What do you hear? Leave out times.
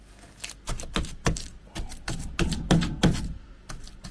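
Handfuls of wet modelling clay slapped and pressed by hand onto driftwood and rock.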